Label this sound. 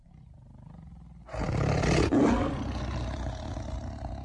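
tiger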